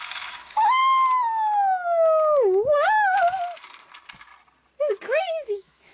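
A person's high-pitched wordless "wheee"-like vocalization playing out a toy helicopter's flight. It is one long call that glides down in pitch, dips, then wavers. A shorter wavering call follows near the end, after a brief rushing hiss at the very start.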